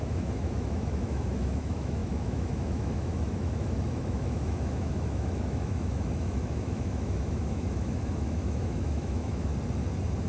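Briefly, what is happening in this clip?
Deep, steady drone of a high-wing light aircraft's engine and propeller in cruise, heard from inside the cabin.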